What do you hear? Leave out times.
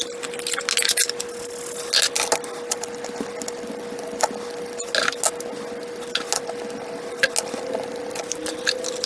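Scattered small clicks, taps and scrapes of marker pens and card being handled on a craft desk.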